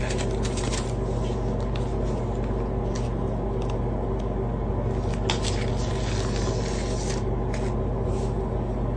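A zip-around wallet being handled: short rustles, clicks and scrapes as it is opened, turned over and flexed in the hands, over a steady low hum.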